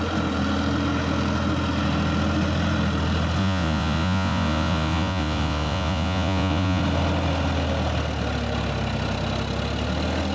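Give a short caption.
Sonalika DI-50 RX tractor's diesel engine running steadily under load, pulling a rotary tiller through dry soil.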